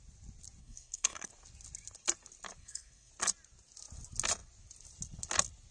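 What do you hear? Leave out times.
Cast net being handled and shaken out over a wooden boat: scattered sharp clicks and clinks, likely the net's lead sinkers knocking together and against the boat.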